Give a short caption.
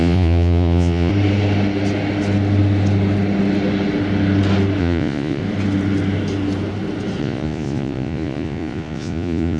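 De Havilland Canada DHC-6-100 Twin Otter floatplane's two Pratt & Whitney PT6A turboprops and propellers at takeoff power as it accelerates across the water.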